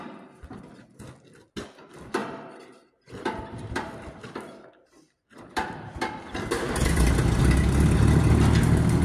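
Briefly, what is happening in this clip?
Massey-Harris 102 tractor engine on a cold start.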